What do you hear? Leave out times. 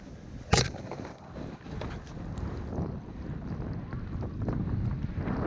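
Rush of deep powder snow spraying past during a fast ride down, with wind buffeting the microphone.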